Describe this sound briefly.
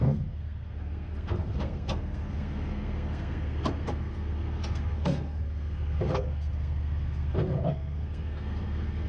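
Heavy truck engine running steadily at idle.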